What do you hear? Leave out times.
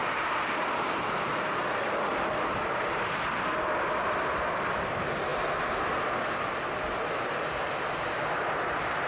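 Boeing 777 airliner landing, with its jet engines whining steadily through touchdown.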